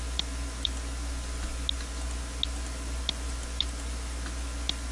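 A computer mouse button clicked about eight times at uneven intervals, picking lines to trim in a CAD drawing, over a faint steady low hum.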